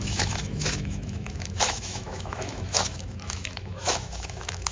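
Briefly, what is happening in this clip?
Fluffy shaving-foam slime with soft clay kneaded into it, squeezed and stretched by hand, giving irregular sharp crackles and small pops as air pockets burst.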